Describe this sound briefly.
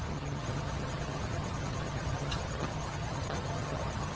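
Street ambience: a steady low rumble of traffic and idling vehicles, with a faint, fast-pulsing high tone underneath.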